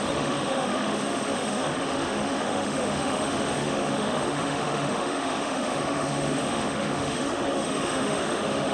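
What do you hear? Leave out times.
Fuji T-5 trainer's Allison 250 turboprop running steadily at ground idle: a propeller drone with a thin high turbine whine over it.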